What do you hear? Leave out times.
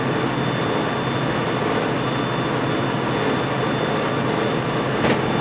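Steady mechanical hum and hiss of bowling alley room noise, with a constant high faint whine.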